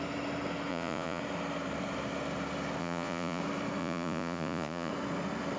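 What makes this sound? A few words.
engine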